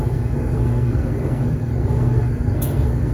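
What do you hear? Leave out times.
Washing machine running with a steady low rumble and hum.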